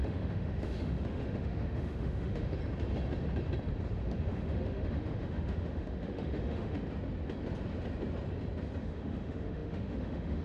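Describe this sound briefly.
Freight train of covered hopper cars rolling past, the wheels clicking over the rail joints, the rumble slowly fading as the train moves away.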